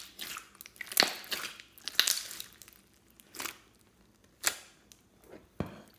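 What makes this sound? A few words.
slime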